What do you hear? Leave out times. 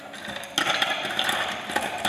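Prepared acoustic guitar lying flat, its strings hung with chains and clips, being worked by hand at the headstock: a dense metallic scraping and clatter of chains on strings.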